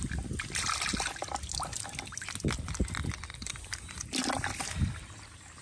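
Hands sloshing and splashing in shallow, muddy paddy water, with two sharper splashes about two and a half and four seconds in, over a low steady rumble.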